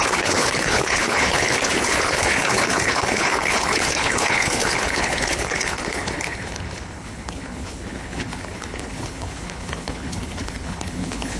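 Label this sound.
applause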